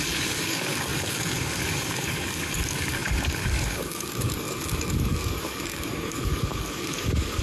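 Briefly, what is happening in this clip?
Eggs frying in a hot pan on a camp stove, a steady sizzle.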